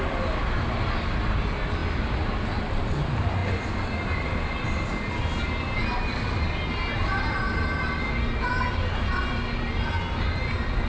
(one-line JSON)
{"title": "湯圍溝溫泉公園, Jiaosi Township - Hot Springs Park", "date": "2014-07-21 19:12:00", "description": "Walking through the park in Hot Springs\nSony PCM D50+ Soundman OKM II", "latitude": "24.83", "longitude": "121.77", "altitude": "15", "timezone": "Asia/Taipei"}